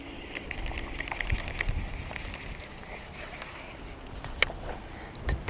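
Baitcasting reel cranked to bring in a spinnerbait: a faint whir with scattered small clicks, after a sharp click right at the start.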